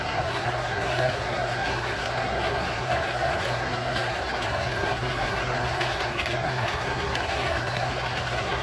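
A steady motor drone, like an engine idling, runs throughout. Over it come faint, irregular crinkles and snips as a Mylar emergency blanket is cut with scissors.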